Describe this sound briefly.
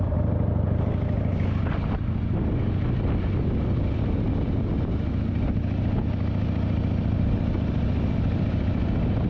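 Harley-Davidson Panhead V-twin engine running steadily under way on a chopper, fitted with replacement mufflers and running well, with wind on the microphone.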